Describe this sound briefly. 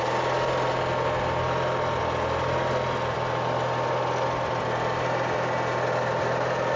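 Riding lawn tractor engine running steadily as the tractor is driven across a lawn.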